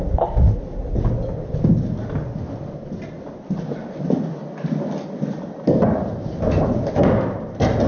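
Boots stepping and scuffing over a gritty, debris-strewn concrete floor, an irregular series of knocks and scrapes that comes thicker in the second half.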